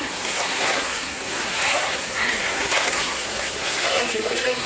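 Footsteps sloshing and splashing through shallow floodwater on a stone pavement, one step after another.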